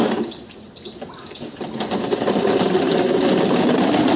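Plastic wheels of a child's ride-on toy car rattling and rumbling over wet brick paving as it is pushed along, growing louder over the last couple of seconds. A sharp knock comes about half a second in.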